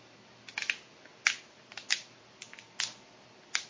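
Plastic back cover of an O+ 360 HD smartphone being pressed back onto the phone, its edge clips snapping into place in a string of about eight sharp, irregular clicks.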